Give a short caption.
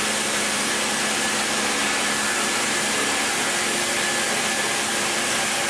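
Dremel rotary tool spinning at high speed with its small bit routing a groove in MDF: a steady whine over a constant hiss of cutting.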